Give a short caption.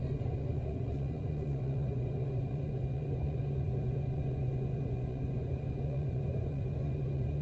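City transit bus's diesel engine and road noise heard from inside the passenger cabin while the bus is under way: a steady low drone.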